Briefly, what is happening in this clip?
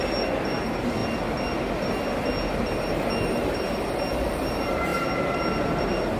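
Steady background din of a busy exhibition hall.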